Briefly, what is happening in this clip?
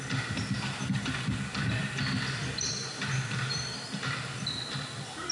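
A basketball being dribbled on an indoor court, with irregular bounces, several short high sneaker squeaks and players' voices calling out.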